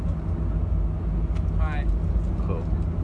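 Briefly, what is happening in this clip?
Steady low rumble of a coach's engine and road noise heard from inside the passenger cabin.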